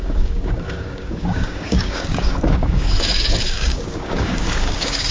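Wind and water noise on an open fishing boat at sea, with a faint low hum and a few light knocks, and a brief hiss about three seconds in.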